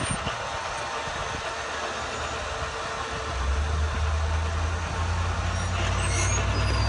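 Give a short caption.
A vehicle running close by.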